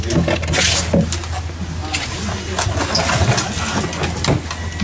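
Light rustling and tapping of a paper box as a pet pushes into it, with one sharp tap about four seconds in, over a low steady hum.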